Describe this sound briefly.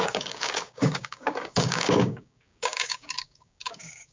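Typing on a computer keyboard.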